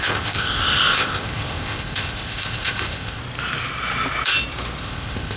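Snap-in AC outlet scraping and clicking against the sheet-metal back panel as it is pushed into its cut-out, with one sharp click about four and a half seconds in. The hole is still a little too tight for the outlet to seat.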